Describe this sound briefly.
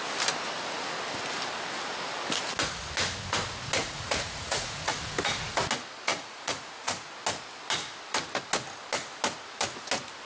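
A tool striking wood: scattered single knocks.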